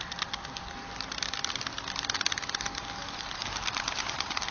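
A flock of racing pigeons flying close by, their wingbeats making a dense, rapid clicking patter.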